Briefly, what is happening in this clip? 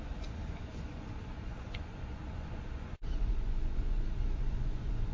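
Wind buffeting the camera microphone.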